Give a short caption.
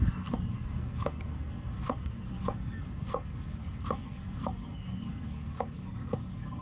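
Cleaver chopping long beans on a wooden cutting board.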